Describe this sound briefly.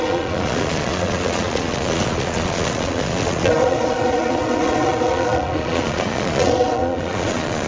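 Freight train passing close by.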